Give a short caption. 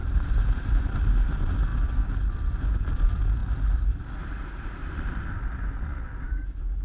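Rushing wind buffeting a helmet camera's microphone as a paraglider flies, with a deep rumble that swells and eases several times. Faint short beeps from the flight variometer come through the wind now and then.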